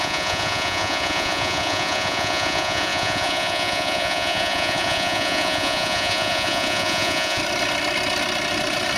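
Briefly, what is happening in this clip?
Vintage tractor engine running steadily under load as it pulls a mounted plough through stubble.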